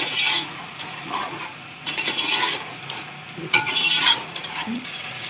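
Metal ladle stirring chickpeas in a thin sauce in a metal pot, scraping and clinking against the pot in several separate strokes.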